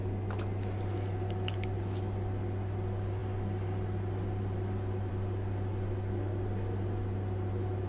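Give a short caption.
A steady low hum.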